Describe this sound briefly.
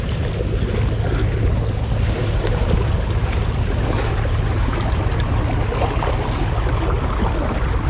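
Steady outdoor noise of wind rumbling on the microphone and water rushing, with a few faint clicks.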